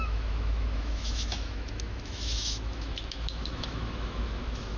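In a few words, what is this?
cat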